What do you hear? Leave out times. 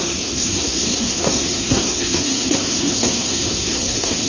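Odading dough pieces deep-frying in a stainless steel pan of oil, a steady sizzle, with a few light clicks of metal tongs against the pan as the pieces are turned.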